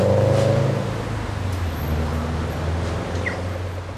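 Car engine in street traffic, a low note that rises slightly in pitch over the first second, then fades gradually.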